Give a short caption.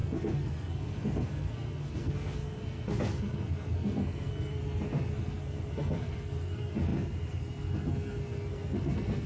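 A Tokyu 8500-series electric commuter train running, heard from inside the car: a steady low hum from the running gear and traction motors, with wheels clacking over rail joints.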